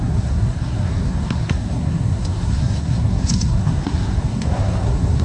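Steady low rumble of wind on the microphone, with a few faint clicks and rustles of small objects being handled, twice as sharp ticks and once as a soft rustle near the end.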